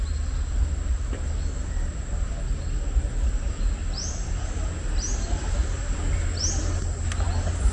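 Steady high-pitched insect drone, as of crickets or cicadas in tropical forest, with a short rising chirp repeating about once a second from about halfway through. A low rumble runs underneath.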